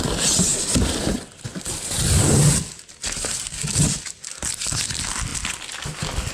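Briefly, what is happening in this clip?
Cardboard moving boxes handled and opened: flaps folded back, a box shoved and scraped about, and paper and plastic packing inside rustling and crinkling.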